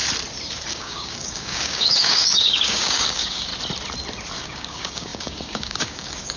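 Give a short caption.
Songbirds singing in woodland.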